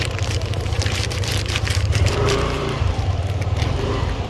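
Clear plastic bag crinkling and rustling as food is shaken out of it for kittens, many small crackles over a steady low rumble.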